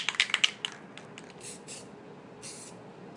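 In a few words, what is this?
spray paint can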